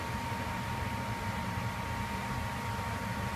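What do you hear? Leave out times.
DMG Gildemeister Twin 65 CNC lathe powered up and humming steadily, several steady whining tones over a low rumble.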